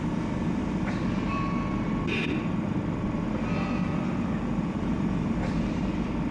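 Boaray 5000D ventilator running its start-up system self-test: a steady machine hum, a short hiss of air about two and a half seconds in, and faint brief beeps around one and a half and three and a half seconds in.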